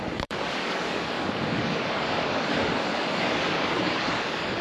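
Steady wash of the sea at the foot of the cliff, mixed with wind on the microphone, after a brief click about half a second in.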